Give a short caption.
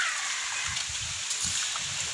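Large pot of biryani cooking water and masala boiling over a wood fire: a steady bubbling hiss with scattered small pops and crackles.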